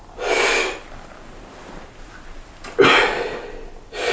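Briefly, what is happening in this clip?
A man breathing hard through a heavy barbell set, with three loud forceful breaths.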